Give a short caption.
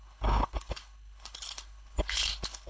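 Computer keyboard keystrokes in scattered single taps and short runs.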